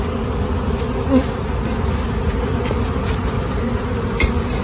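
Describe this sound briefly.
A swarm of honey bees buzzing steadily around a wooden nuc box as the shaken swarm settles at its entrance.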